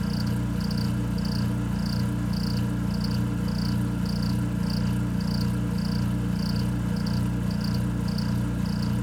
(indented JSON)
{
  "title": "Up close and personal with The Cricket Machine, Houston, Texas - air compressor at sally's",
  "date": "2012-09-16 19:30:00",
  "description": "This is the air compressor which can be heard in the background in \"Rain, Cicadas and the Cricket Machine\". It drives an aerator in the lake, to keep it from getting stagnant. Although it's annoying that it runs out in the open for all to hear, 24/7; I liked it more and more as I continued to listen.\nCA-14 omnis > DR100 MK2",
  "latitude": "29.76",
  "longitude": "-95.61",
  "altitude": "31",
  "timezone": "America/Chicago"
}